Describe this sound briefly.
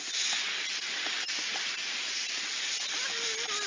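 Steady hiss of water showering down.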